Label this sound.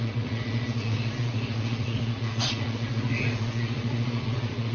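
hum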